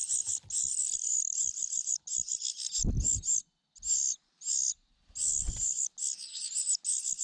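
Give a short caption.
Nestling birds begging, a cuckoo chick among them: high-pitched peeping, dense and continuous for most of the time.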